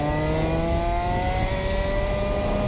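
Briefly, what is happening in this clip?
Rotax Max 125cc two-stroke kart engine at racing speed, its pitch climbing as it accelerates and falling off as it slows, over and over through the lap.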